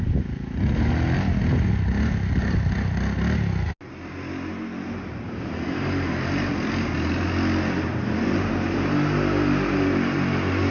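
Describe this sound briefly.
Quad ATV engines revving and running hard across several short clips, rising and falling in pitch.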